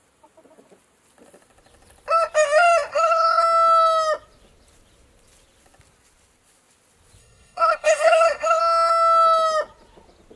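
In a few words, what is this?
farm animals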